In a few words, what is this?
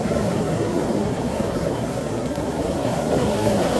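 wind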